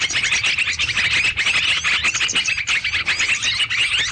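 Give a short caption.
Yellow-vented bulbuls (terucukan) calling and chattering loudly in a dense, unbroken stream of rapid notes, with no pauses.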